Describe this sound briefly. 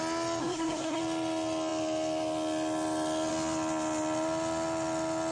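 A drag-racing sportbike's engine revs up and is held at steady high revs on the starting line, ready to launch.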